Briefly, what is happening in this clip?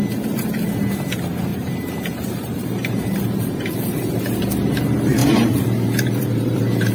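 Toyota Hilux Revo pickup's engine running at low speed on a rough dirt track, heard from inside the cab as a steady low hum.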